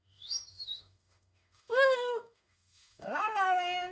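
A dog whining: a short high squeal about half a second in, then two longer pitched whines, the first falling in pitch about two seconds in, the second rising and then held near the end.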